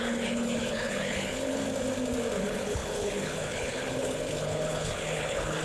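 Steady hum of a small motor with a faint hiss, and one sharp click near the end.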